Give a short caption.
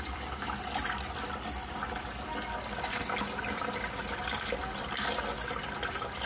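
Kitchen tap running into a plastic container of cut beef organ meat in a stainless steel sink, the water splashing over the pieces as they are rinsed, with occasional sharper splashes.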